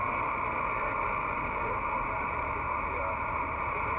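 Cobra 148-GTL CB radio's speaker giving a steady hiss of band noise while it receives on 11-metre lower sideband, with faint wavering traces under the hiss.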